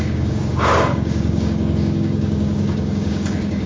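A short breath out about a second in, over a steady low hum.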